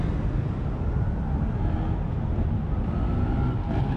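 City street traffic: motor vehicles running and passing in a steady rumble.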